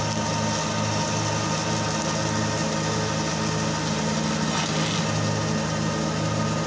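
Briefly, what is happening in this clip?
Kubota compact tractor's diesel engine running steadily under load while it drives a PTO-powered rotary brush mower cutting dense weeds, with a steady whir and hiss from the spinning blades.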